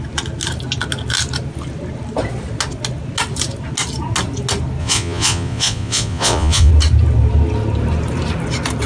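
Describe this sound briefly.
A kitchen knife cutting through a whole raw chicken held in the hands.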